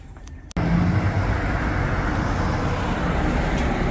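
Steady outdoor street noise with road traffic, starting suddenly about a second in after a brief near-quiet moment.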